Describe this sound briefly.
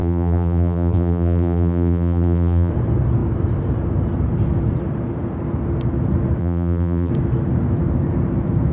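A river tour boat's engine running steadily under way, a constant hum over a dense low rushing noise, with a few faint ticks.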